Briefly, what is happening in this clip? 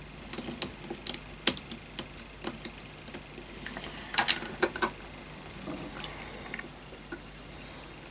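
Lock pick and tension wrench working the pins inside an Avocet padlock's keyway.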